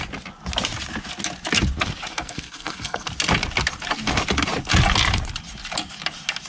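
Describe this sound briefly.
Scattered clicks, knocks and rattles of plastic trim and wiring-harness connectors as the factory Nissan Titan head unit is pulled from the dash and its plugs are worked loose, with sharper clicks clustered several times through.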